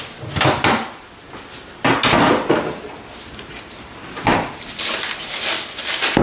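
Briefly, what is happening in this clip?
Refrigerator and bowl handling: a series of knocks and clatters as the fridge is rummaged, a mixing bowl is lifted out, and the bowl is set down on the counter.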